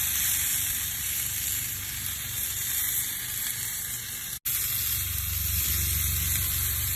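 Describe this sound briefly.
Marinated beef kebab skewers sizzling on hot grill grates over a charcoal barbecue.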